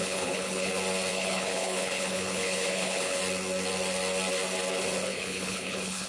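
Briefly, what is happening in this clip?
Rotary tool spinning a sanding wheel with a steady whine while a small silver wire collet is sanded against it to remove tool marks.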